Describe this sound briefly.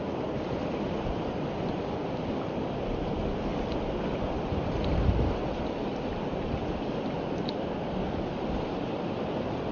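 Fast-flowing Kern River rushing steadily, an even wash of moving water.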